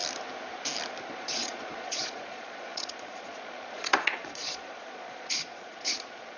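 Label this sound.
ratchet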